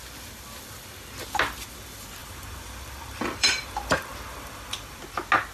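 Kitchen utensils clinking and knocking: several separate light clinks over a quiet background, the sharpest about three and a half seconds in.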